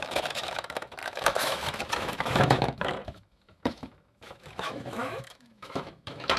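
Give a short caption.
A Funko Pop vinyl figure's cardboard window box being handled and opened.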